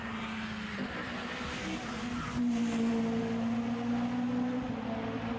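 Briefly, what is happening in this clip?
Opel Kadett C Coupe rally car at full throttle on a tarmac stage, its engine revving hard as it approaches and passes.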